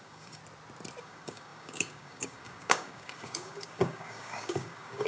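Utility-knife blade prying and scraping at dried contact cement crusted around a glue pot's brush cap, working the stuck cap loose. Scattered small clicks and knocks, the sharpest about three and four seconds in.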